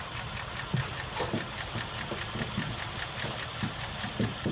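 BMW 645's N62B44 4.4-litre V8 idling with a fast, regular knock from the engine. The uploader attributes the knock to scored (scuffed) cylinder walls.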